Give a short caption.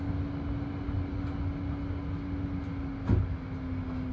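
Tram running along its track, heard from on board.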